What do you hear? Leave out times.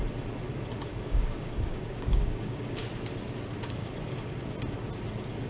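Computer keyboard typing and mouse clicks.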